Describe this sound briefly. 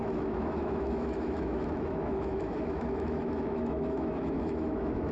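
NASCAR Cup stock cars racing around the oval, their V8 engines a loud, steady drone.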